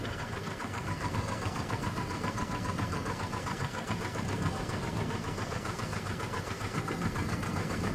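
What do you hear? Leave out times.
Small tour boat's engine running steadily, heard from on board, with a fast, even pulse.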